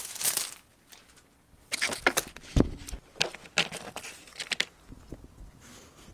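Crinkly rustling of a kasha-kasha cat wand toy's plastic-film strips as a cat bats, bites and wrestles it against a cardboard scratcher, coming in several irregular bursts. A dull thump falls a little before halfway through.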